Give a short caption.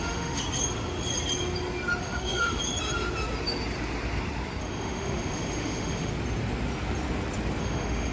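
A Hiroden tram (a 700-series car) runs along street track over a steady traffic rumble.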